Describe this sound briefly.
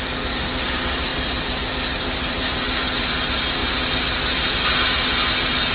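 Compressed air hissing steadily into a freight train's air brake pipe as the train is re-aired, growing slowly louder, with a steady low tone underneath.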